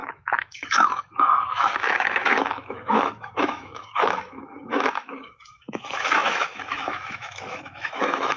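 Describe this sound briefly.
Refrozen shaved ice being bitten and chewed in big mouthfuls close to a clip-on microphone: a fast run of crisp crunches, with short pauses between bites.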